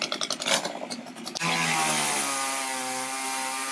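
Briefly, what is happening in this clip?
Small electric chainsaw cutting branches.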